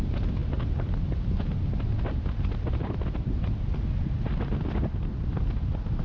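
Wind buffeting the microphone of a GoPro MAX on the outside of a moving car: a heavy, steady low rumble. Irregular sharp taps, several a second, of raindrops striking the camera.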